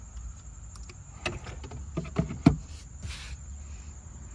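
Nalgene water bottle being set into a custom 3D-printed cup holder insert in a car's centre console: a light knock about one and a half seconds in, then a quick run of plastic knocks, the last the loudest, over a low steady hum.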